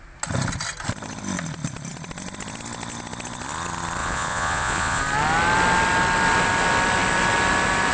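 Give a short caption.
Maru 320 32cc two-stroke brush cutter engine started, idling.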